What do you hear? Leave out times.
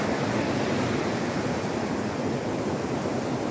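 Sea waves breaking and washing up a pebble beach: a continuous rush of surf that swells a little louder now and then.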